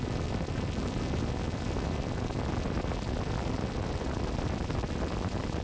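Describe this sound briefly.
Quadcopter drone's electric motors and propellers humming under a steady rush of air noise, heard from its onboard camera.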